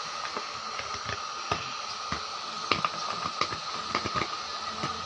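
A craft-knife blade scraping and picking at old glue and voice-coil remains around the pole piece at the centre of a speaker cone, giving irregular sharp clicks and scratches over a steady background hum.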